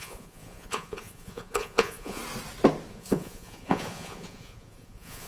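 Someone rummaging at a low cabinet: a string of small knocks, clicks and rustles as objects are handled and moved.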